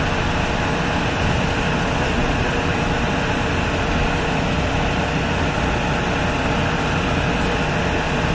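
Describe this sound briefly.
Mexico City light-rail train in motion.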